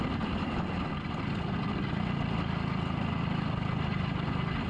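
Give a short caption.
Onboard sound of a restricted box stock micro sprint car's engine running hard at racing speed on a dirt oval, loud and continuous, its pitch wavering a little as the car goes through the turns.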